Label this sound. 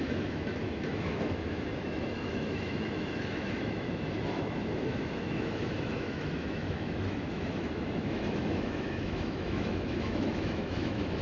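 freight train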